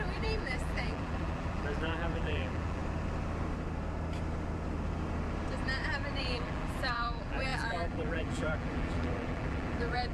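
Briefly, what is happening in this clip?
Cummins diesel engine of a square-body GMC crew-cab pickup running steadily at highway speed, a constant low drone with road noise, heard inside the cab.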